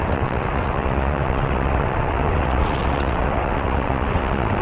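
Steady low outdoor background rumble. A few faint rustles of dry leaf litter come as a snake hook nudges a coiled copperhead across the ground, once just after the start and again around the middle.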